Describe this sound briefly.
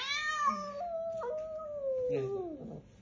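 Angry cat giving long, drawn-out growling yowls.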